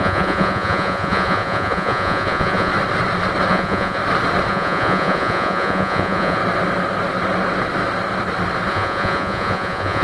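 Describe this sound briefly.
Motorbike engine running steadily at cruising speed, mixed with the rush of wind and road noise on a bike-mounted camera's microphone.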